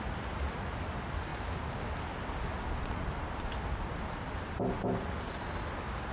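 Low, steady rumble of a quiet night street with a few faint clicks, then two sharp, resonant knocks in quick succession about four and a half seconds in.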